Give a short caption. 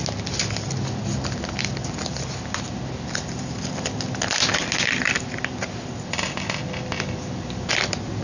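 Plastic packaging bag crinkling and rustling as it is opened and a small circuit board is taken out. Faint throughout.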